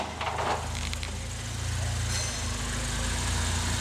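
Ford Fiesta ST's turbocharged 1.6-litre four-cylinder engine running steadily at low revs as the car is driven off slowly.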